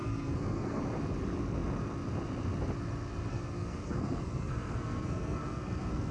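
Yamaha DT 125's two-stroke single-cylinder engine running steadily at low revs in fifth gear while being ridden, with heavy wind and road noise; it is held down at low revs because it is overheating.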